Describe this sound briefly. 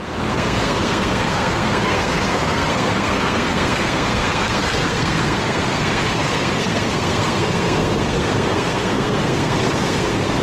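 Mountain stream rushing over rocks and small cascades: a steady, loud rush of white water close by.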